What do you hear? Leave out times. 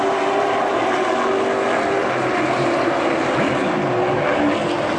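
Several full-bodied Sportsman stock cars racing around a short oval, their engines running hard and steadily, the pitch rising and falling gently as they circle the track.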